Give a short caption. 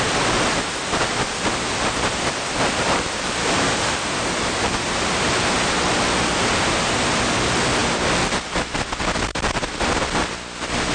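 Loud, steady rush of airflow over the onboard camera's microphone on a Multiplex EasyStar 2 RC plane in flight.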